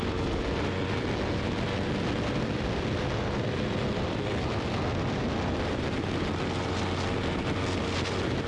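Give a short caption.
Sport motorcycle's engine running at cruising speed under heavy wind noise on the microphone, its pitch dipping and rising again a few times with the throttle.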